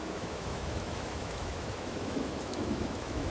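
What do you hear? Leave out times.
Steady outdoor winter-weather noise: an even rain-like hiss over a low rumble.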